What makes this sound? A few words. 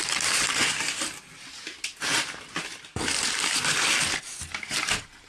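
packing paper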